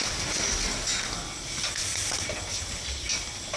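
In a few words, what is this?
cattle hooves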